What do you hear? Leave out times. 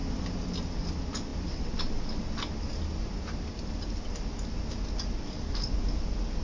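A person biting and chewing a thick nori-wrapped sushi roll (ehomaki).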